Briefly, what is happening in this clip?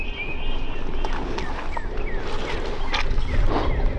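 Songbirds singing.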